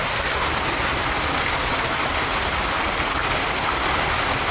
Dainakacho, Higashiomi, Shiga Prefecture, Japan - Notogawa Suisha
Sounds of Notogawa Suisha (waterwheel), an old waterwheel in the Japanese countryside. The site includes a small park, historical information, and a boat rental facility. Recorded with a Sony M10 recorder and builtin mics on August 13, 2014.